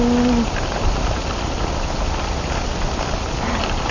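Steady low rumble of wind on the microphone and tyres rolling, from a tandem bicycle being ridden along a woodland track. A rider's held hummed note fades out in the first half second.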